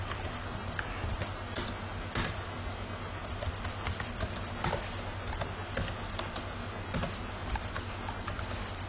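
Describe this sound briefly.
Typing on a computer keyboard: a quick, irregular run of key clicks, a few struck harder than the rest, over a steady low hum.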